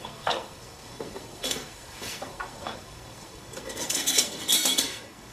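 Galvanized steel Simpson Strong-Tie connectors clinking in a cardboard box as they are handled: a few separate clinks, then a longer jangle of metal on metal about four seconds in.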